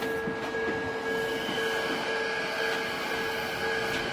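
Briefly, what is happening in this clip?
Japanese railway level-crossing bell ringing in a steady, even rhythm as an electric commuter train approaches and passes.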